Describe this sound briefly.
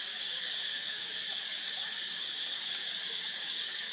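Steady high-pitched drone of an insect chorus.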